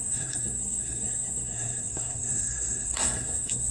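Insects droning steadily at a high pitch, with low rushing noise beneath and a few sharp clicks, the loudest about three seconds in.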